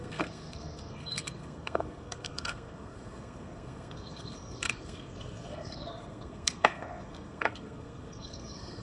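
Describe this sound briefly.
Plastic Meccano parts clicking and knocking as they are handled, fitted together and set down on a glass table top, in irregular sharp clicks with a few duller thumps. Small birds chirp now and then in the background.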